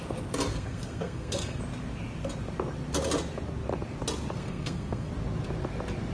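Dishes and utensils clinking in a food-stall kitchen: scattered light clicks and a few short rattling clatters over a steady low hum.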